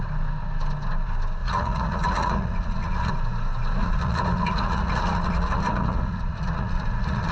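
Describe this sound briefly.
A 1990 Toyota 4Runner running steadily as it drives a bumpy dirt trail, heard from the hood, with a heavy low rumble and sharp knocks now and then as the truck goes over bumps.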